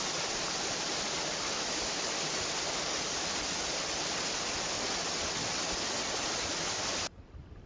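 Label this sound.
waterfall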